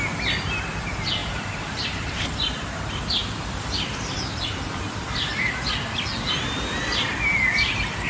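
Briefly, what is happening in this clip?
Light rain with songbirds singing over it: a soft steady hiss of rain under many short high chirps and twittering, warbling phrases from several birds throughout.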